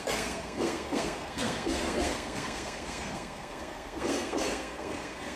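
Freight train of container flat wagons rolling past, its wheels clicking over rail joints in quick knocks over a steady rumble. The knocks come several in a row at first, thin out, then return as a louder pair about four seconds in as the last wagons go by.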